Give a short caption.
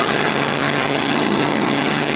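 A small engine or motor running steadily, a constant drone over outdoor background noise.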